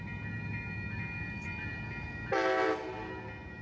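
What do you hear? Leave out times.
Siemens SC44 Charger diesel locomotive approaching a grade crossing, sounding its air horn.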